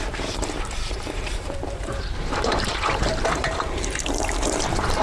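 Hands scrubbing and sloshing the metal mesh and cups of a Massey Ferguson tractor's oil-bath air filter in a steel bowl of cleaning liquid. Small irregular splashes, drips and light knocks of the parts, busier after the halfway point.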